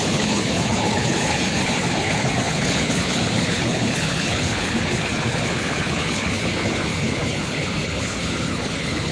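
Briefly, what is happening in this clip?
Korail Line 1 'Cube' electric multiple unit entering a station and rolling past: a steady rumble of wheels on rail with rail-joint clatter. An electric whine falls slowly in pitch as the train brakes.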